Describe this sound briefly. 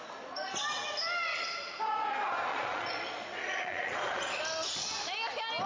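Sound of a high school basketball game in a gymnasium: a basketball bouncing on the hardwood under a continuous din of spectators and players shouting and calling out.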